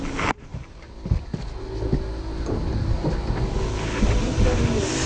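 A boat's outboard motors running steadily with wind rumbling on the microphone; the sound cuts out sharply about half a second in and comes back quieter, slowly building again.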